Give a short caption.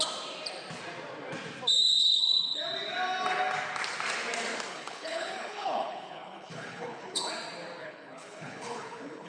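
Basketball game in a gym: a ball bouncing on the hardwood floor again and again, with players and spectators talking and calling out, all echoing in the large hall.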